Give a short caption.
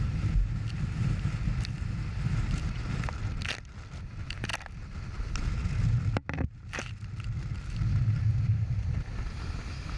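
Strong wind buffeting the camera microphone as a rumble, over the rush and hiss of water and spray streaming past the hull of a Nacra 14 Squared catamaran sailing fast. Frequent short sharp taps and knocks come through it.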